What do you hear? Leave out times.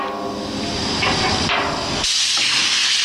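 Gravity-feed paint spray gun hissing steadily as compressed air atomises the light gray base coat.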